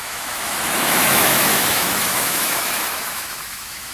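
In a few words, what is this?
waves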